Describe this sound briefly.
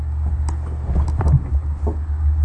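A steady low hum with scattered light knocks and taps over it.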